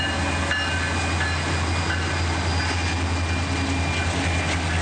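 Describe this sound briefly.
Norfolk Southern diesel locomotives passing close under power, pulling away off a siding, with a loud, steady deep engine drone.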